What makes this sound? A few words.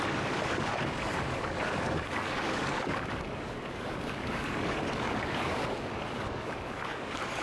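ambient noise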